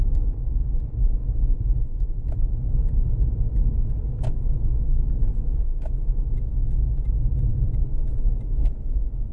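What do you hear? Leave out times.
Mazda RX-8 driving at town speed: a steady low rumble of engine and road noise, with a few faint ticks.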